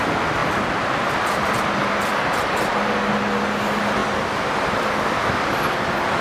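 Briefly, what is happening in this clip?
Steady roar of heavy motorway traffic.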